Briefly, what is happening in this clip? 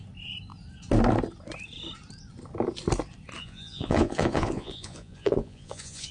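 Irregular thumps and rustles of footsteps and handling on damp soil, about seven in all, with faint bird chirps between them.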